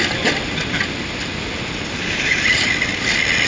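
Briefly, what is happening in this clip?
Small electric motor on a radio-controlled scale crawler, whining steadily as the truck is hauled up a steep dirt bank by its winch.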